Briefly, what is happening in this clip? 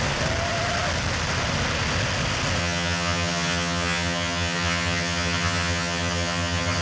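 SpaceX Merlin 1D rocket engine firing in a static test: a steady, loud, unbroken rush of noise with a heavy low rumble.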